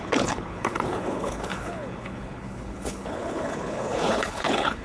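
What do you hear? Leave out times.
Skateboard wheels rolling on concrete, with sharp clacks of the board popping, hitting ledges and landing several times.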